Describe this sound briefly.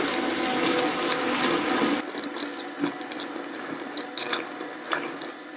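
Hand-held immersion blender running in a plastic pitcher, mixing water and cement into a slurry.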